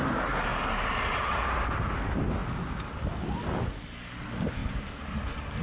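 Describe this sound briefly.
A car passing close by.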